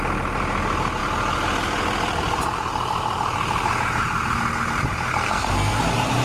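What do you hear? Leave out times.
A 2000 Thomas FS65 school bus's 5.9 Cummins diesel engine idling.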